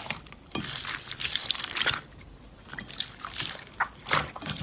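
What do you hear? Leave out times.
Pink floam, slime mixed with small foam beads, being squeezed and kneaded by hand, giving dense, rapid crackling and popping.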